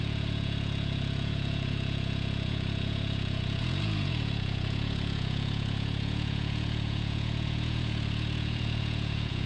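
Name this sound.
motorcycle engine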